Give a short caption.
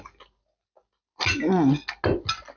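Close-up crunching and chewing of crisp Hmong egg rolls: scattered sharp crackles.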